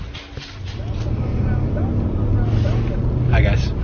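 Steady low rumble of a car under way, heard from inside the cabin, starting about half a second in, with faint voices and a brief spoken word near the end.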